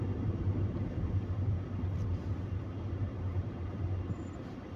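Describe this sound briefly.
Car engine and road noise heard from inside the cabin while driving.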